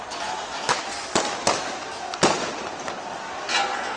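Gunfire: about six sharp shots at irregular intervals over steady background noise, the loudest near the end.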